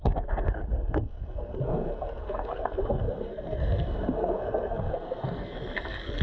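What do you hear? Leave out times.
Underwater sound picked up by a submerged camera: a rushing, gurgling rumble of water, with many small crackling clicks.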